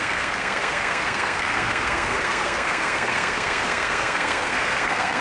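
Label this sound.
audience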